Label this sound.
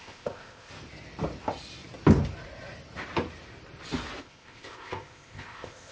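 weight bench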